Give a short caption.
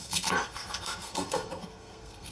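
Chef's knife slicing a yellow sweet pepper into strips on a wooden cutting board.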